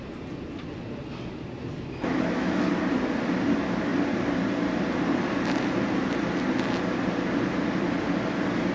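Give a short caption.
Passenger train running on the rails, heard from aboard as a steady rumble that shifts abruptly several times.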